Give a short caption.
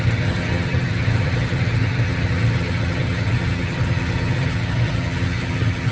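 Mercedes-Benz OM936LA inline-six diesel of an articulated O500UA bus running steadily under way, a constant low drone heard from inside the cabin through the open rear engine hatch.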